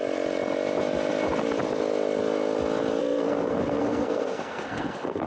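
GasGas EC 300 two-stroke enduro bike's engine running hard at high, steady revs, then dropping away about four and a half seconds in.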